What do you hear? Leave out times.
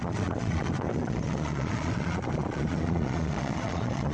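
Trophy truck's V8 engine racing past.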